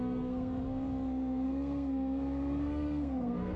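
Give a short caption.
Honda CBR600 F4i inline-four engine revving.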